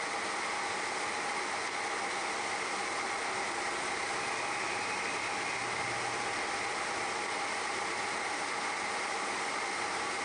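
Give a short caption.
80 mm radial drill machine running: a steady mechanical whir of its motor and spindle gearing.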